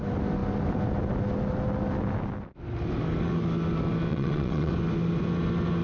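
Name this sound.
snowmobile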